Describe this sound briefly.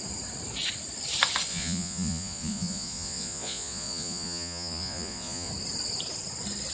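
Insects trilling steadily in a high-pitched, even drone.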